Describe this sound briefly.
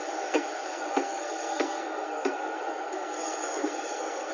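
Hyundai 220 crawler excavator's diesel engine running steadily under load as the machine swings and digs with its hydraulics.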